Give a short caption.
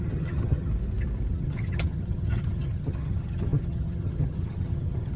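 Car driving on wet roads in the rain.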